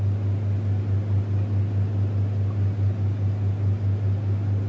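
A steady low hum with a hiss over it, loud and unbroken.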